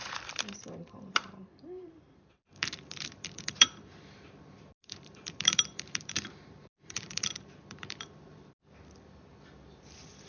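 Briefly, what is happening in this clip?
Breakfast ingredients being added to a ceramic bowl, in separate bursts: packaging crinkling and tearing, dry oats poured in with a hiss, and walnuts and frozen berries dropped in with light clicks against the bowl and spoon.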